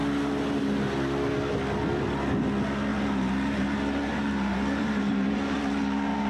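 Polaris XP 900 twin-cylinder engine of a rock buggy running flat out, held at near-steady high revs.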